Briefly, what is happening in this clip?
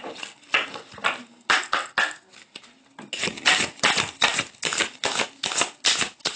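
A deck of oracle cards being shuffled by hand: a fast, irregular run of crisp card snaps and flicks.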